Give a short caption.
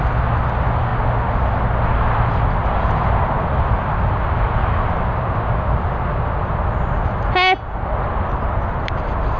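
Steady wind and handling noise on a handheld camera's microphone.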